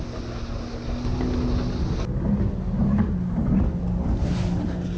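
Jet ski engine running at speed, its pitch shifting as the craft turns. Wind rumbles on the microphone underneath.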